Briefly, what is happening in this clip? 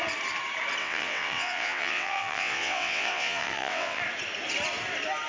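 Live game sound of basketball: a ball bouncing on a hardwood court, with players' and spectators' voices mixed in throughout, in a large gym hall.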